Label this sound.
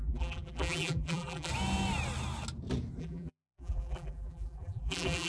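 power drill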